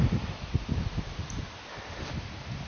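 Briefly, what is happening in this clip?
Wind buffeting the microphone in two long, rising and falling low rumbles.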